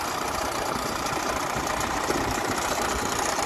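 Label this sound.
truck engine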